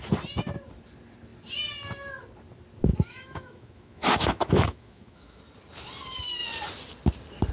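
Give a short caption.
A cat meowing repeatedly, about five separate calls that bend in pitch. A few sharp knocks or clicks fall between the calls.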